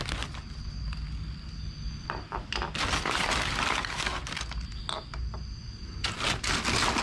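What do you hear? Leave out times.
Plastic shopping bag rustling and crinkling in three long bursts as a hand rummages through it, with plastic pipe fittings inside knocking together in a few sharp clicks.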